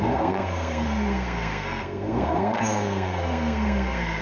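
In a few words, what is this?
car exhaust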